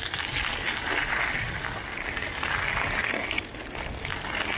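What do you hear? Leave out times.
Folding bicycle's tyres rolling over a gravel path.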